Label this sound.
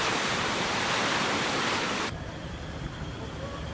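ocean waves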